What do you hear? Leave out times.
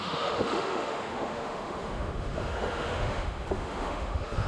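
Small waves washing in on a sandy beach.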